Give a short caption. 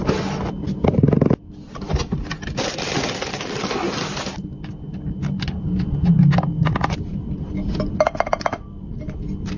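Miniature toy cookware being unpacked and handled.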